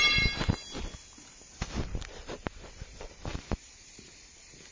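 A steel tyre tool rings out against a tractor wheel rim just after being struck, and the ringing dies away within about half a second. Then comes a handful of scattered knocks and clatters as the tyre is worked off the rim.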